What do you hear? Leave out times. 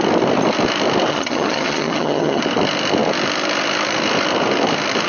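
Motorcycle engine running on the move over a rough dirt road, with wind buffeting the microphone in irregular gusts.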